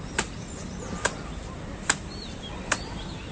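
Hands clapping slowly and evenly: five single claps, a little under a second apart.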